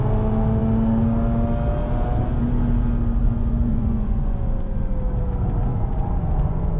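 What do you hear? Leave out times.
A stock Mazda RX-8's twin-rotor Wankel rotary engine, heard from inside the cabin, driven hard with its pitch climbing and dropping again and again through gear changes and corners. Steady road and wind noise runs underneath.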